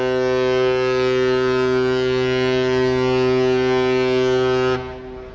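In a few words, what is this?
ship horn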